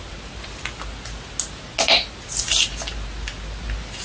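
Slime being squeezed out of a plastic piping bag into a bowl: scattered soft clicks and small crackles, the sharpest about two seconds in and a short run of them just before three seconds.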